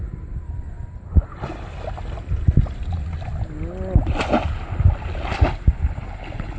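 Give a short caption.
Water sloshing and splashing as a woven bamboo fish trap is lifted out of a shallow channel and water runs out of it, with several short bursts of splashing and a few knocks.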